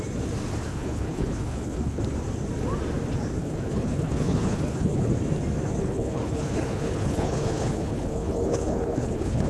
Nydri, Lefkada - Nydri Beach Atmosphere
Beach sounds Nydri, Lefkada, Greece.